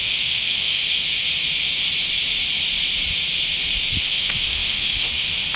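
Steady chorus of summer cicadas, a dense even hiss, with a few faint short chirps and low thumps in the second half.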